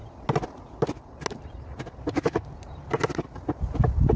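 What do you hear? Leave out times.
Mallet striking a chisel in irregular sharp knocks, the chisel splitting bark off a green pecan slab.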